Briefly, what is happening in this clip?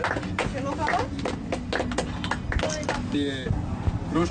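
Crowd applauding, with voices talking and calling out over the clapping.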